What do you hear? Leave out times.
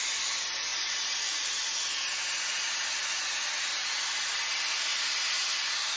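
Shark HD430 FlexStyle air styler blowing hot air through its curling barrel, with a lock of hair wrapped around it: a loud, steady rush of air.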